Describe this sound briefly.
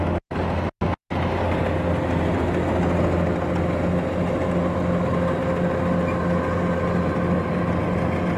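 Rice combine harvester's engine running steadily under load, a loud low hum.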